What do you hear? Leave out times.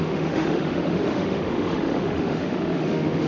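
Steady low rumble of street ambience.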